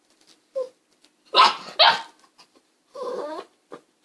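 Miniature pinscher barking twice in quick succession, about one and a half seconds in, followed near the end by a shorter wavering whine.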